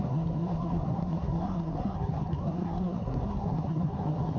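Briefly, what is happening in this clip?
Steady airliner cabin noise beside the window of a Boeing 777-300ER in descent: an even rush of airflow and engine drone with a strong low hum, unchanging throughout.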